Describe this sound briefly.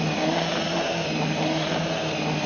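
Cordless drill with a mixing whisk running steadily, whisking dry groundbait in a plastic bucket; its motor pitch wavers slightly.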